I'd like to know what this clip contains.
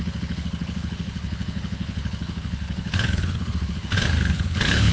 Sound effects > Vehicles
Vehicles, Motorcycle, Royal Enfield - Continental GT 650 take 2
Royal Enfield - Continental GT 650